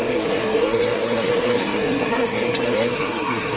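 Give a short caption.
Massey Ferguson 4355 tractor running at low speed, heard from inside its cab.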